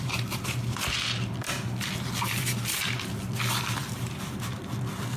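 Yellow padded mailer envelope being crinkled and torn open by hand: irregular crackling rustles and snaps, the loudest a little over half a second in.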